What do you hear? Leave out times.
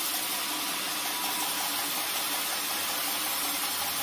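A large band sawmill running steadily as its band blade rips a squared log lengthwise into boards, an even mechanical drone.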